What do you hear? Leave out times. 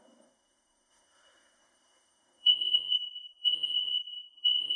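Kidde hardwired smoke alarm giving one short chirp as its test/reset button is pressed.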